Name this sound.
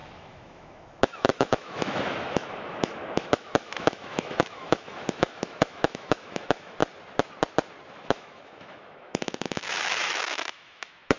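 fireworks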